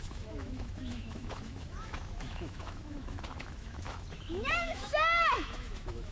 equipment used: Edirol R-09
Cub scouts ascending Mont Royal
Montreal, QC, Canada, 18 June